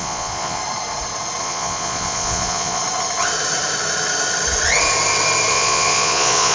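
Electric stand mixer running with its wire whisk beating cream and sugar. Its steady motor whine steps up in pitch several times as the speed is turned up, growing louder.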